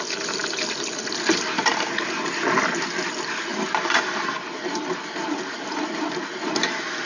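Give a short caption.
Kitchen tap running onto dishes in a stainless-steel sink as they are washed by hand, with occasional clinks.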